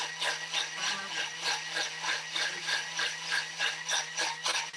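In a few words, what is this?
food processor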